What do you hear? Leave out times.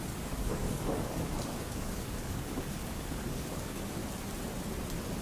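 Steady rain with thunder.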